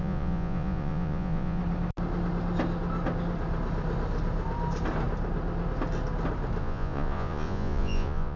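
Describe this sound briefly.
Backhoe loader's diesel engine running steadily, heard from the operator's seat.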